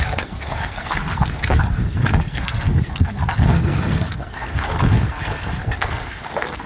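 Feet wading and splashing through shin-deep water, in an uneven rhythm, with wind buffeting the microphone.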